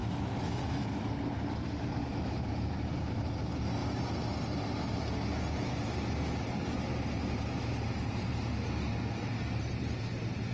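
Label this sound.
diesel locomotive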